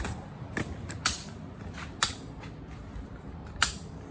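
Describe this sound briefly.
Irregular sharp clicks and light knocks over a steady low hum: handling noise as a phone camera is picked up and moved against clothing.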